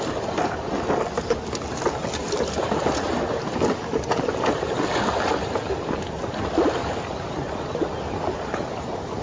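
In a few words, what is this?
waves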